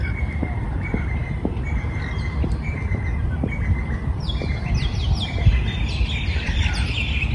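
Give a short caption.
Rainbow lorikeets chattering in a tree.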